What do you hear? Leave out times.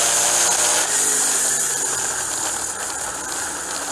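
Dirt late model race car's V8 engine at racing speed, heard from inside the cockpit. The engine note climbs and drops again and again as the driver accelerates and lifts around the dirt oval, over a steady hiss.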